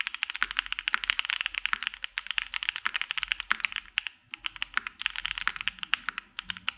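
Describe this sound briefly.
Fast, continuous typing on a Pixelspace Shadow80 custom mechanical keyboard: a dense stream of rapid key clacks.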